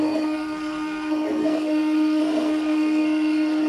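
X-Carve Pro CNC router spindle running with a steady, even whine as its bit cuts an opening into a black plastic pickguard sheet.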